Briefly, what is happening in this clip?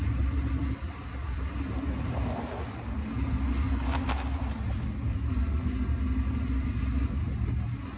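Steady low rumble of road and wind noise from travelling along a highway, with a steady low hum underneath.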